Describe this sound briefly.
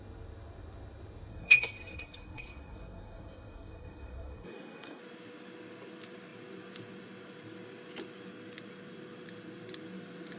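Kitchen handling sounds as egg wash is brushed onto bread rolls on a metal baking tray: a pastry brush clinking against a small metal cup and tapping on the tray, in scattered sharp clicks.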